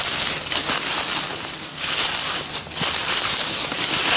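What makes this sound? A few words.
footsteps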